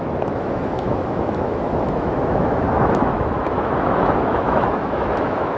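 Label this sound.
rumble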